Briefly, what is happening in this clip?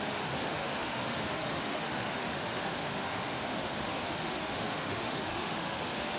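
The Rhine Falls, a large river waterfall, giving off a steady rush of falling and churning water.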